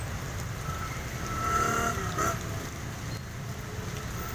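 Steady heavy rain with cars driving past on a wet street. One vehicle passes loudest about two seconds in.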